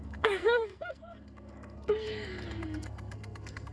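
A couple of short voiced whoops, the second a falling call. Then a toddler's push-handle tricycle rolls over asphalt with a rapid, regular clicking and a low rolling rumble.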